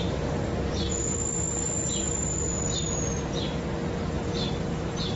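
Small birds giving short, high chirps at irregular intervals, about once a second. About half a second in, a thin, very high steady whistle starts and holds for a little over two seconds. A faint low steady hum runs underneath.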